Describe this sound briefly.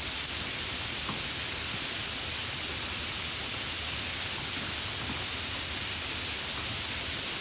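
Heavy rain falling on standing floodwater: a steady, even hiss with the odd single drop tick.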